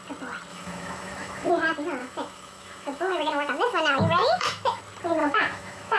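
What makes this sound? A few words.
puppy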